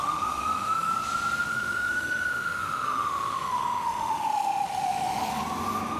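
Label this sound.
fire engine siren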